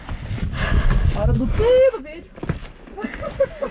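A woman's voice making short, high, sliding exclamations and laughter-like sounds without clear words, over low rumbling thumps about a second in.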